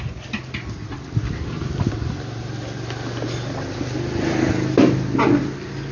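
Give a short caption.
Sounds of small mixed-breed dogs playing close by.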